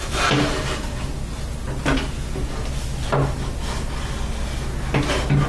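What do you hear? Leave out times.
Irregular knocks and scrapes of wooden dresser parts being handled and fitted into the frame, about eight in all.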